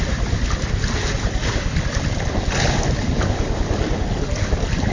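Wind buffeting the microphone aboard a sailing catamaran under sail, a steady low rumble, with water rushing along the hulls and a brief louder hiss about three seconds in.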